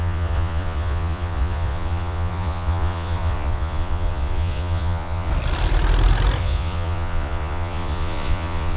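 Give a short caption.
Engines of a line of tractors running as they drive past one after another, a steady low engine sound throughout.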